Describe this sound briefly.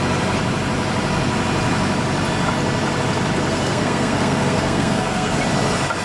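John Deere tractor engine running steadily, heard from inside the cab.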